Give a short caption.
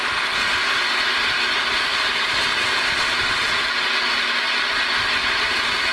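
Steady static from a Galaxy DX-2547 CB base station's receiver speaker, a loud hiss with faint steady tones in it, as the radio is stepped across the channels.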